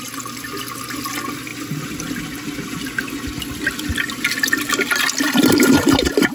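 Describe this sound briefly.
1986 American Standard Cadet toilet flushing, heard from inside the bowl.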